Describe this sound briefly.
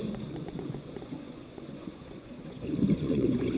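Scuba diver breathing through a regulator underwater.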